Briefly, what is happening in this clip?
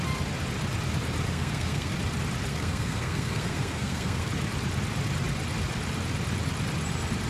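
Vintage tractor engine running steadily as it pulls a plough.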